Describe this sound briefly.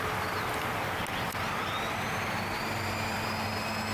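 Small radio-controlled model airplane flying overhead.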